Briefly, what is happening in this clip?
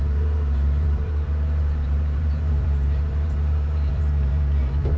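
Komatsu 875 forwarder's diesel engine running steadily under crane hydraulic load, heard from inside the cab while the crane loads logs. The low drone holds throughout.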